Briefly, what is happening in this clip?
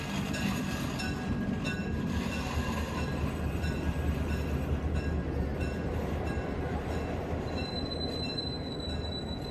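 Diesel-electric locomotive rolling slowly past, its engine and rumble growing louder as it nears.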